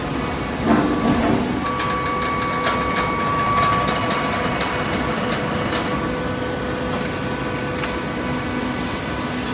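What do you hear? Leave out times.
Horizontal hydraulic baler running.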